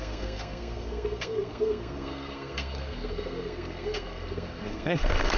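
Domestic pigeons cooing in low, repeated calls. About four and a half seconds in, a sudden, much louder burst of noise comes in along with a spoken word.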